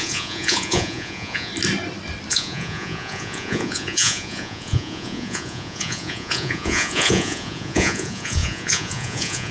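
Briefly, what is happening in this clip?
A person chewing a mouthful of rice and curry with the mouth open, making many irregular wet clicks and lip smacks.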